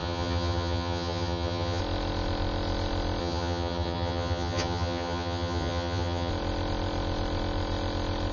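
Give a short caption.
Steady electric motor hum at a fixed pitch.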